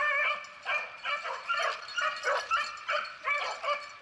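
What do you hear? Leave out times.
A pack of beagles baying almost without pause, several voices overlapping: hounds giving tongue on a rabbit's trail.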